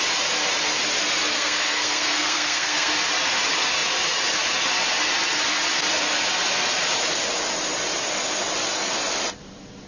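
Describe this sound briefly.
Automatic zinc spray machine running a spray cycle, metallizing capacitor ends: a loud, steady hiss.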